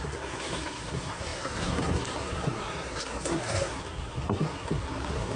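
Kayak on open water: wind rumbling on a phone's microphone over water lapping against the hull, with one sharp knock about four seconds in.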